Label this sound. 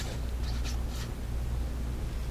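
scissors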